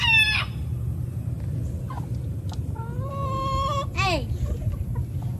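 Chickens in a run: a rooster crows once, a long held note ending in a quick rise and fall about three seconds in, with shorter hen calls and clucks around it.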